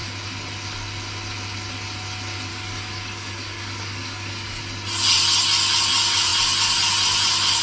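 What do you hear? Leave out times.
Portable boring bar running steadily as its cutting tool bores out a vintage BSA motorcycle cylinder barrel.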